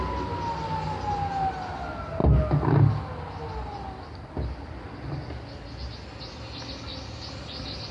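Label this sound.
washing machine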